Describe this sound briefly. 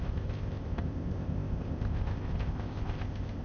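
Car driving at low speed, heard from inside the cabin: a steady low rumble of engine and road noise, with a few light knocks.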